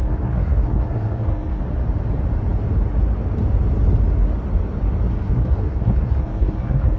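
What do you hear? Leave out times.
Inside a moving car on a snow-covered road.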